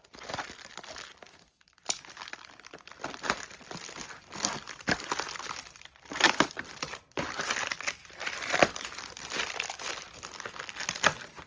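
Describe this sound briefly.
Clear plastic bags and wrap crinkling and rustling in irregular bursts as they are handled and pulled out of a cardboard box, with short pauses.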